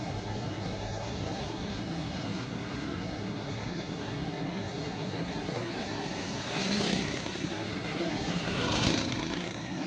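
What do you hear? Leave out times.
Small go-kart engines running as karts lap the track.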